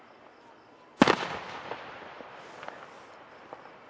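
A fireworks shell bursting: one sharp, loud boom about a second in that trails off over about a second, followed by a few faint pops.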